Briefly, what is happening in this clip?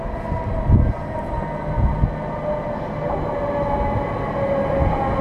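Bombardier Electrostar electric multiple unit coming in, its traction motors whining in several steady tones that slowly fall in pitch as it slows and grows louder.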